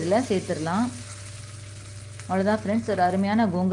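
Hot-oil tempering of mustard seeds, urad dal, red chillies and curry leaves sizzling as it is poured onto gongura thokku paste. A person's voice sounds over it in the first second and again in the last second and a half.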